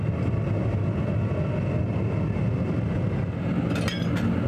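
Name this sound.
scrap metal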